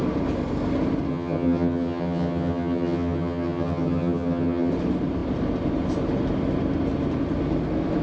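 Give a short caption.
Setra S415NF city bus heard from inside the passenger cabin.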